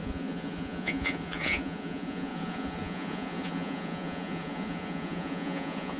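Forged steel candle-holder piece set down on an anvil face: three quick metal clinks just over half a second in, the last the loudest, over a steady low hum.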